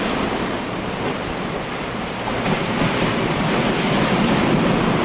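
Steady rushing noise with no tones or distinct clicks. It eases a little about a second in and swells back about a second later.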